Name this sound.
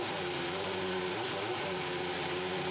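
race car engine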